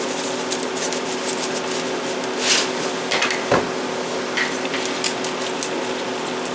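Coarse ground black pepper shaken from a large plastic shaker onto raw chicken thighs, then fingers working the seasoning into the meat: a few short, soft rattles and patters about two and a half to four and a half seconds in, over a steady low hiss and hum.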